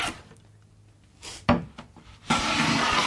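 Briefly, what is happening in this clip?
Hand plane taking shavings off the mitered edge of a walnut board while a 45-degree waterfall joint is trued up.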